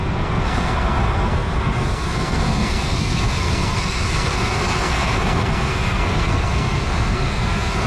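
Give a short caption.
Steady wind rush buffeting the microphone of a camera riding along on a road bike at race speed, with a few brief hissy swells.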